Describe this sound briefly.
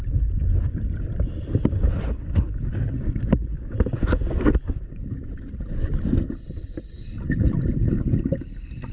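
Underwater sound of a scuba diver breathing through a regulator.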